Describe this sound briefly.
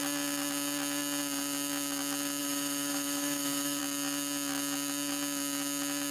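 Lincoln .61 long-stroke model glow engine running steadily at a little over 8,000 rpm, turning an APC 13x6 propeller on its first break-in run after cleanup.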